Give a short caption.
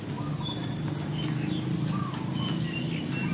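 Small birds chirping in short, repeated calls over a steady high-pitched insect drone and a low hum.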